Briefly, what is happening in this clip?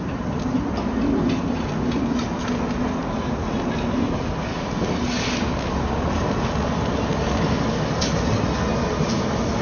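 Historic KSW tram railcar running slowly over depot trackwork.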